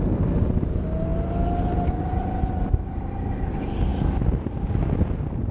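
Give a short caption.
Go-kart engine running hard, heard from on board the kart, its note climbing as it accelerates and dropping away as it slows for corners, several times over.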